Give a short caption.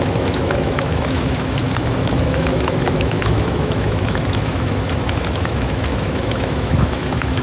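Steady rain falling on trees and leaf litter, with many scattered drops ticking individually.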